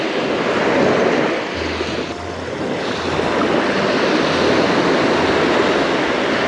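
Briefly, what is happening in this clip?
Small surf waves breaking and washing up a sandy beach, a steady rush of water.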